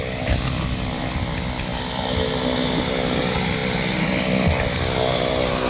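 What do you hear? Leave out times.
Propeller airplane engine running on the ground, a steady buzzing hum that slowly grows louder.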